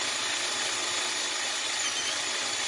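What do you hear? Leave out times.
Small benchtop metal lathe running steadily, spinning a NEMA 23 stepper motor that is being used as a generator: an even mechanical whirr with a faint high whine over it.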